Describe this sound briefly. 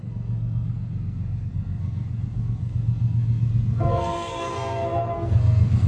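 Diesel-hauled passenger train running past below at speed.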